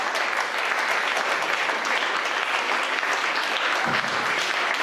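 Applause: many hands clapping at once, a dense, steady patter.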